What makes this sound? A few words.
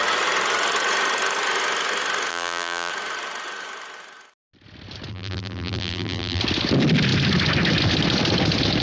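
gunfire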